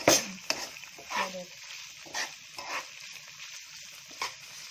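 Shrimp, garlic and chilli sizzling in oil in a granite-coated frying pan, stirred with a metal spatula that scrapes and knocks the pan in irregular strokes, more of them in the first half. The shrimp are still raw, just starting to cook in the garlic oil.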